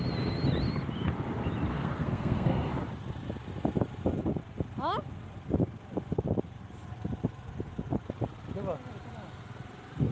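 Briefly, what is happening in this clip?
Wind buffeting the microphone and a motorbike engine running while riding.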